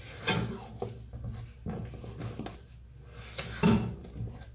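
Silicone spatula stirring thick, thickened custard in a coated cast-iron pot: soft scraping with a few short knocks against the pot, the loudest about four seconds in.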